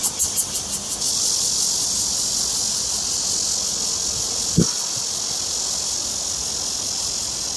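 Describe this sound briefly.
Insects chirping in a fast, even, high-pitched pulse.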